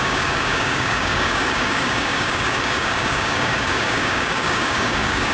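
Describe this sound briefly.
Steady, faint hiss of room tone and recording noise, with no distinct sounds.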